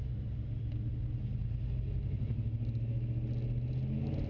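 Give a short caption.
Car engine and road noise heard from inside the moving car's cabin.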